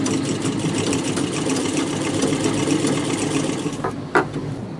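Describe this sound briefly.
Sewing machine running and stitching a fabric appliqué piece.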